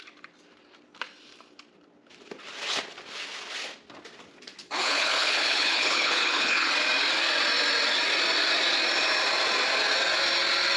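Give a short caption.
Small handheld electric air pump running steadily as it inflates an air mattress.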